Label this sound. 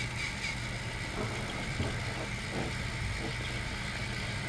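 toy train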